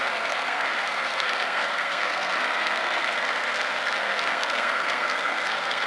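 Empty model-railroad coal hoppers rolling along the track: a steady rolling rattle made of many small clicks of wheels on rail, with a faint steady whine underneath.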